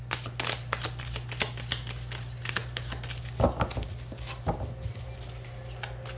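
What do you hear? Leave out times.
A deck of tarot cards being shuffled by hand: a long run of quick card clicks and riffles.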